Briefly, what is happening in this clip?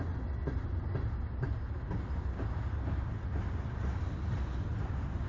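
Freight cars of a manifest train rolling past close by: a steady, loud noise of steel wheels on the rails, with many quick clicks as the wheels cross the rail joints.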